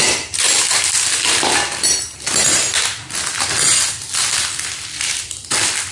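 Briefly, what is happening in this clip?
Small clear plastic bags crinkling in irregular rustles as thin metal letters and numbers are unwrapped and laid out, with light metallic clinks.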